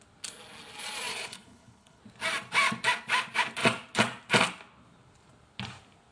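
Cordless impact driver driving screws through an aluminium table-mount plate into plywood. A brief motor whir comes about half a second in, then a rapid run of about eight loud sharp strokes over two seconds, then a single click near the end.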